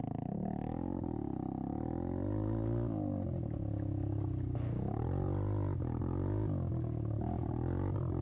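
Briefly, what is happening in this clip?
Honda CRF150F single-cylinder four-stroke dirt bike with its stock exhaust baffle removed, pulling away and ridden hard. The engine pitch climbs and drops again and again with the throttle.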